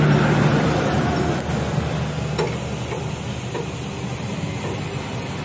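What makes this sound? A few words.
machine hum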